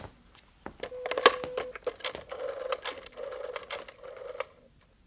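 Old rotary desk telephone being picked up and dialled: a few sharp clicks and a clatter as the handset is lifted, then the dial whirring back several times in a row, which stops suddenly about four and a half seconds in.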